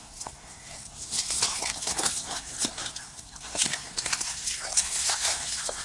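Boxer dog splashing through shallow pond water: a run of irregular splashes and sloshes that cuts off suddenly at the end.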